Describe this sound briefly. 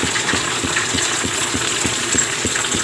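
Rice-flour segdalu rings deep-frying in refined oil in a non-stick pan on a low-to-medium flame.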